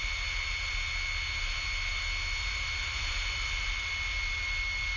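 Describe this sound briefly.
North American F-100 Super Sabre's J57 turbojet running steadily: a constant high whine over a low rumble, with no change in pitch.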